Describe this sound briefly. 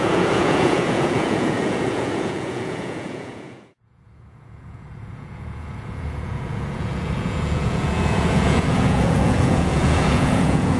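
Freight train of double-deck car-transporter wagons rolling past close by, a steady loud rumble of wheels on the rails.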